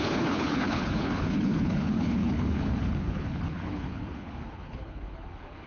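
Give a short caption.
Sukhoi Su-30MKM fighter's jet engines on a takeoff run.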